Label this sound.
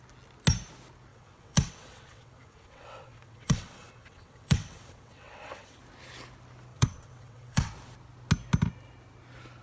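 hammer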